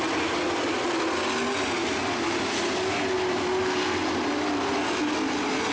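Pro stock dirt-track race cars' V8 engines running hard at speed, a loud, steady din whose pitch wavers up and down as the cars work through the turns.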